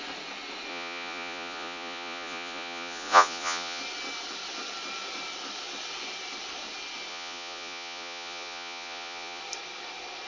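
Miele front-loading washing machine running with a steady motor noise and a faint high whine. A sharp click about three seconds in, with a lighter one just after, is the loudest sound.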